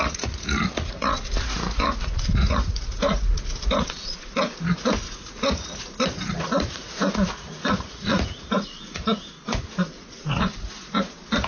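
Pig grunting: a rapid, uneven string of short grunts, roughly two a second.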